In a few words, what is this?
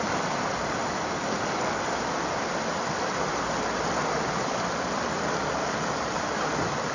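river water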